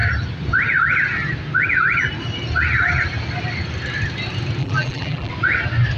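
A bird calling: groups of two or three quick rising-and-falling chirps, about once a second, then a pause and one more call near the end.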